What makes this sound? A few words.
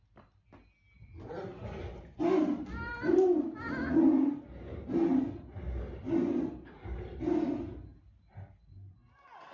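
tiger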